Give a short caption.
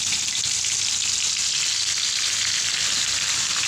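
Sliced shallots deep-frying in hot oil in a wok.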